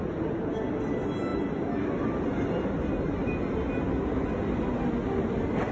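Subway train running through the station: a loud, steady rumble and rattle of wheels on rails that fills the platform.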